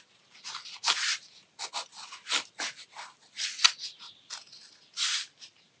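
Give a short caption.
Derwent Inktense watercolor pencil scratching faintly across mixed-media sketchbook paper in many short doodling strokes.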